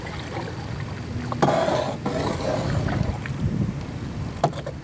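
Double-bladed paddle strokes splashing in the water beside a plastic canoe, over a low rumble of wind on the microphone. The loudest splash comes about one and a half seconds in, and a single sharp knock sounds near the end.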